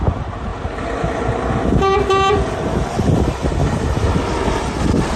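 Mercedes Actros tractor unit's horn giving two quick toots about two seconds in, over the low rumble of the truck's diesel engine as it drives past, with wind buffeting the microphone.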